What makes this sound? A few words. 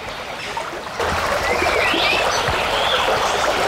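birds and river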